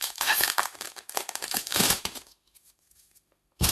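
A 2000 Topps football hobby pack's wrapper being torn open by hand: crinkling and tearing for about two and a half seconds, then a short, louder rustle near the end.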